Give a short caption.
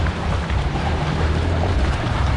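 Wind buffeting the camera microphone outdoors by the sea.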